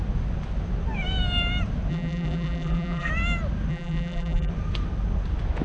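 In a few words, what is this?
cat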